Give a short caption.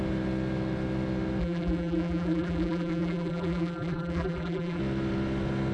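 Outboard motor of an aluminum fishing boat under way, running steadily.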